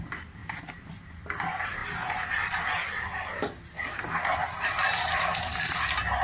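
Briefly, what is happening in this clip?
A spoon stirring and scraping a dry mix of rice flour and wheat flour in a pan.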